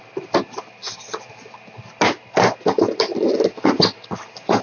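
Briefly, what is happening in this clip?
Hands opening a 2015 Black Gold trading-card box: irregular scrapes, taps and rustles of the stiff cardboard lid sliding off.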